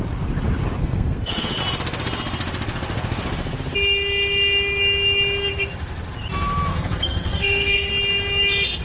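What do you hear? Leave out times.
Steady rumble of wind and a motorcycle engine while riding through traffic, with vehicle horns honking several times.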